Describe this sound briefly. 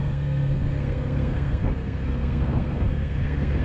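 Honda XRE 300's single-cylinder engine running on the move. Its note rises and falls with throttle and gear changes, over a steady low rumble of wind on the microphone.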